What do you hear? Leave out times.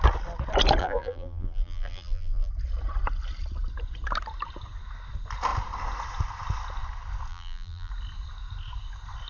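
Water splashing and sloshing in a swimming pool close to the microphone, starting suddenly, over a steady low rumble.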